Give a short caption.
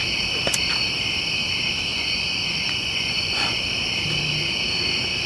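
A steady chorus of night insects, trilling without a break, with a few faint clicks and ticks now and then.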